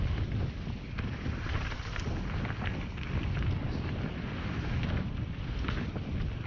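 Mountain bike descending a forest trail at speed: wind buffeting the camera's microphone over a steady tyre rumble, with scattered clicks and rattles from the bike over the dirt and wooden boardwalk.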